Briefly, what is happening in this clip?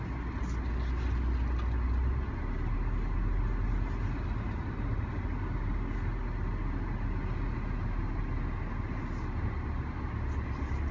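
Car driving slowly, heard from inside the cabin: a continuous low engine and road rumble whose deepest hum shifts between two pitches a few times.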